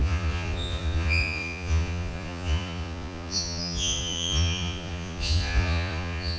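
Basketball game on a hardwood gym floor: sneakers give a string of short, high squeaks, busiest about three and a half to four and a half seconds in, over the low thuds of the ball being dribbled and players running.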